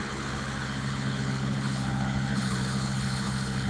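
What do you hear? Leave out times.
Ventrac 4500Z compact tractor's diesel engine running at a steady speed while the tractor drives and carries a log in its grapple, a constant low drone.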